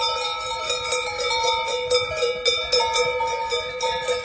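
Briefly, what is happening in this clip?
Cowbells on a small herd of cows clanking and ringing continuously as the cows walk past.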